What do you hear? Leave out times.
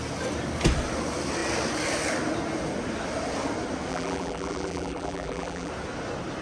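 City street noise with the rumble of traffic.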